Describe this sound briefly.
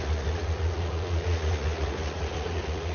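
Wind buffeting the microphone.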